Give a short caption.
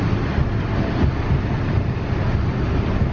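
Steady low rumble inside a Walt Disney World monorail car as it runs along the elevated beam, heard from within the cabin.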